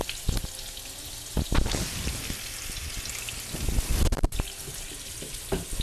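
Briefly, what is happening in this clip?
Lamb steaks sizzling steadily as they sear in hot oil and butter in a frying pan.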